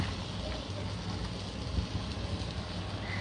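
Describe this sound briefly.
Thick crab curry bubbling at the boil in an aluminium pot on a gas stove, stirred with a steel ladle, over a low steady rumble.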